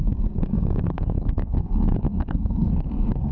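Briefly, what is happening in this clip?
Mountain bike riding over a gravel dirt trail, heard from a handlebar-mounted camera: a loud, steady low rumble of wind and vibration. Many small knocks and rattles from the rough surface run through it.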